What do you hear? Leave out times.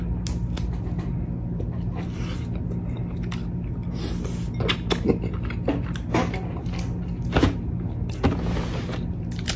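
Someone eating snow crab legs: scattered sharp cracks and clicks of the shells being broken and picked apart, with chewing in between.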